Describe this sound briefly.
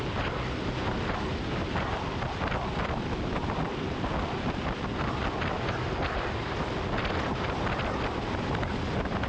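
Steady wind noise buffeting an action camera's microphone on a motorcycle riding at highway speed, a loud, even rumble with no breaks.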